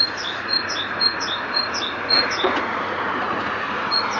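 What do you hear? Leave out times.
A small bird chirping in quick, evenly spaced high notes, in several bouts, over a steady rushing background with slow falling sweeps.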